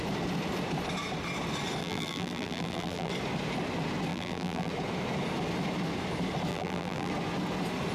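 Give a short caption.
Express train's passenger coaches rolling past close by, wheels clattering over the rail joints in a steady, loud rumble.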